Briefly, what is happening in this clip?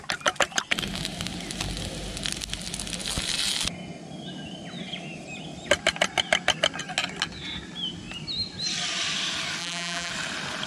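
A sausage sizzling in hot oil in a frying pan on a gas camp stove.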